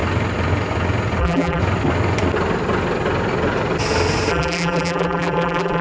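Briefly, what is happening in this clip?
A motor runs steadily.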